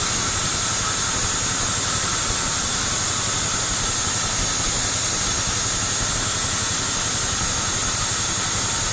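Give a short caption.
Sawmill band saw ripping lengthwise through a log of white teak (gmelina): a loud, steady high-pitched whine over a hiss of blade and sawdust.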